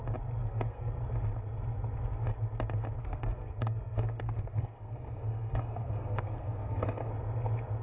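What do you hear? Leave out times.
Bicycle rolling over a brick-paved street, heard through a handlebar-mounted camera: a steady low rumble with frequent small clicks and rattles from the bumpy pavers.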